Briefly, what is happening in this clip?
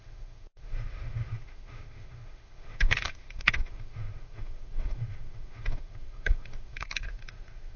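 Ice axe picks and crampon points striking and chipping into water ice while climbing.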